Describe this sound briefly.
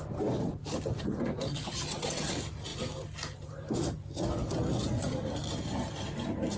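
A hand rubbing and pressing dry, cracked paper wallpaper flat against the wall, glued back with liquid-nails adhesive. It makes an irregular scratchy rustle of paper under the palm.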